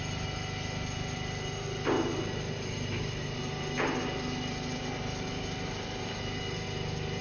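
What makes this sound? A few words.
quilting machine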